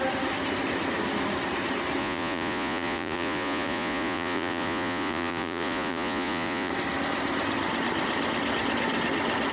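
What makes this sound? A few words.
embroidery machine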